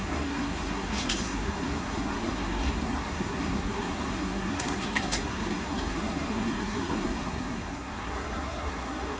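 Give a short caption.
Metal hammer blows during a fuel oil purifier overhaul.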